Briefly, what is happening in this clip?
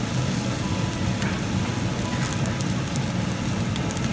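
Thin slices of beef sizzling steadily on the wire-mesh grate of a Korean tabletop barbecue grill.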